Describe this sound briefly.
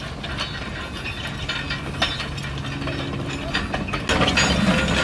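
Metal ox-drawn farm implement, a forecart with a bladed roller weeder, rattling and clanking in a dense run of clicks as it is pulled across the field.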